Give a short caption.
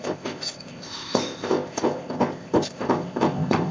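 Pliers gripping and prying metal lace hooks and eyelets out of a worn leather packer boot's upper, giving quick runs of sharp metallic clicks and snaps.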